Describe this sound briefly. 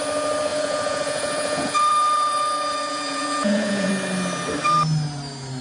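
CNC router spindle whining steadily as a half-inch ball-nose end mill takes the finishing pass along a walnut stile.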